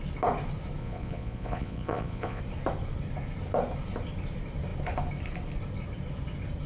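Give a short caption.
Spatula stirring a thick banana-and-flour dough in a stainless steel bowl, with about six sharp knocks of the spatula against the bowl.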